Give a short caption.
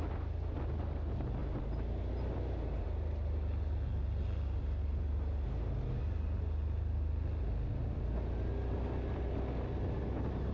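Quad bike (ATV) engine running under way.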